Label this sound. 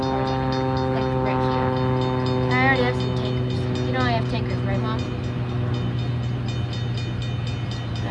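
freight train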